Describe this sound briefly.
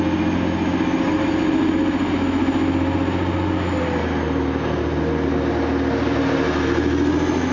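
TransPennine Express Class 185 diesel multiple unit running close past the platform, a steady low diesel engine drone with a high thin whine that climbs slowly in pitch.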